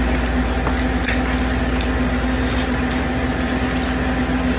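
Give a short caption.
Eating sounds: a plastic fork clicking and scraping in a foam takeout box, with chewing. There are four sharp clicks, over a steady low hum.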